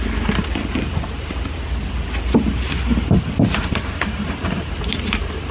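Books being handled at a table: a run of light knocks and taps, most of them from about two seconds in, over a low room hum.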